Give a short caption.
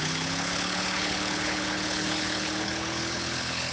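SUV engine held at high revs while its wheels spin in a burnout.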